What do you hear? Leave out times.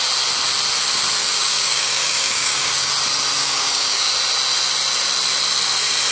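Electric angle grinder with a sanding disc running steadily as it sands a hardwood jackfruit door.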